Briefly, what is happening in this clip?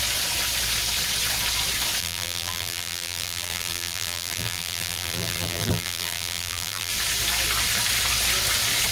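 Breaded chicken pieces deep-frying in hot oil in a cast iron skillet, a steady sizzle of bubbling oil.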